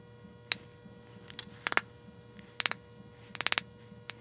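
Small hammer tapping lightly on a wooden moving fillister plane, a dozen or so sharp taps, some single and some in quick groups of two to four, to knock the nicker back because it is set a little too deep.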